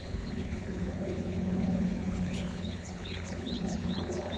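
A small bird singing a rapid run of short, high, downward-sweeping chirps, most of them in the second half, over a low steady hum.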